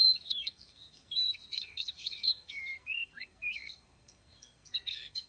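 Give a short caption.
Oriental magpie-robin singing.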